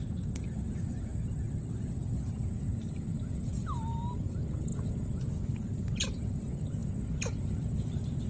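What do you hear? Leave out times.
A few short, high chirping animal calls and sharp clicks over a steady low rumble and a faint high steady whine.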